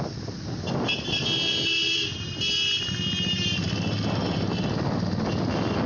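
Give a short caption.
Royal Enfield motorcycles running in a group ride.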